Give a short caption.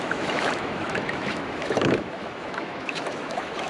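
Small waves lapping and splashing against a kayak's hull as it drifts.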